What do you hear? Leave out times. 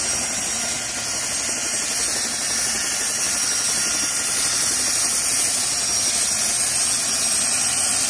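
Solar T62T32 gas turbine of a Dragonfly helicopter running with the rotors turning. It makes a steady high-pitched turbine whine over a broad rushing noise, holding an even level throughout.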